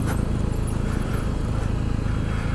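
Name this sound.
motorcycle engine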